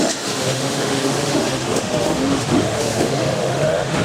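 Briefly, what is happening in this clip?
A pack of enduro dirt bikes revving hard together, many engines rising and falling in pitch at once as the riders pass close by.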